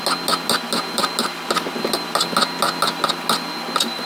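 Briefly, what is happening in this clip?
Kitchen knife slicing white button mushrooms on a cutting board.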